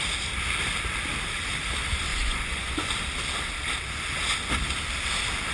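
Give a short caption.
Sailboat under way: wind buffeting the microphone as a steady low rumble, over a constant hiss of water along the hull and a few faint ticks.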